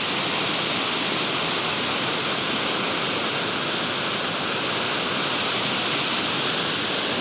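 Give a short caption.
Waterfall pouring.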